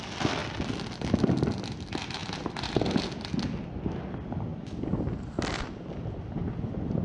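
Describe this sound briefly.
Consumer fireworks going off all around: a dense, irregular barrage of overlapping bangs and booms with a crackling hiss over them.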